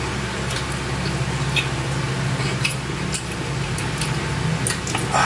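Two people eating with their hands, chewing with wet mouth clicks and smacks scattered through, and a louder brief noisy sound near the end. A steady low hum runs underneath.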